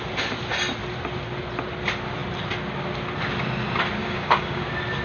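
Steady background noise with a faint constant hum, and a few light clicks and taps from food being picked off a plate by hand; one sharper tick comes about four seconds in.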